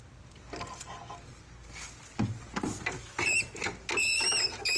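A cornered rat squealing in distress: a run of short, high-pitched squeals that begins about three seconds in, just after two dull knocks.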